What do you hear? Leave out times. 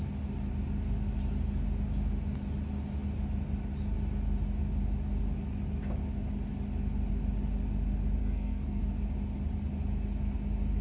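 Steady low hum and rumble inside a stationary KTM ETS electric train carriage as its onboard equipment runs, with a constant tone in the hum and a few faint ticks.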